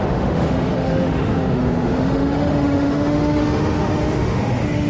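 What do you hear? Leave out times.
Jet engines of Blue Angels F/A-18 Super Hornets running loud and steady as the jets taxi.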